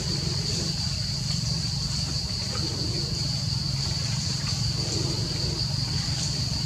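Steady high-pitched drone of forest insects, with a faint low murmur of voices coming and going beneath it.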